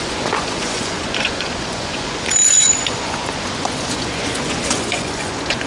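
A spinning reel being worked for a cast: a few light mechanical clicks and a short louder whirr about two and a half seconds in. Underneath is a steady rush of water.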